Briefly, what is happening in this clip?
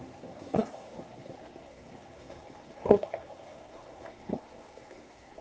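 Scuba regulator underwater.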